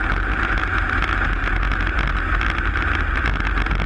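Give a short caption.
Open-wheel dirt-track race car running flat out, its engine a loud, steady drone over a heavy low rumble, heard from inside the cockpit.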